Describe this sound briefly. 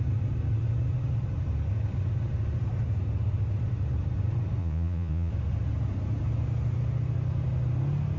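Several Yamaha side-by-side UTV engines running together at idle, a steady deep drone, as the group starts up to move off.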